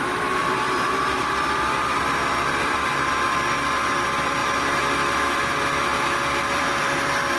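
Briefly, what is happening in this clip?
Acra vertical knee mill's 3-horsepower spindle motor and variable-speed head starting up and running. It climbs gradually in pitch and grows louder as the spindle speed is raised with the speed-change handwheel.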